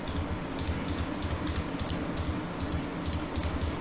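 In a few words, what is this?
computer mouse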